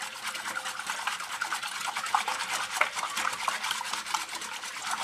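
Metal wire whisk beating flour and water into a thin batter in a glass bowl: fast, continuous scratchy strokes of the wires through the liquid and against the bowl.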